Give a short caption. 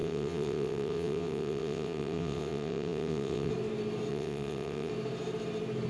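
John Deere 5100E tractor's diesel engine running at a steady drone while driving across the hayfield, heard from inside the cab.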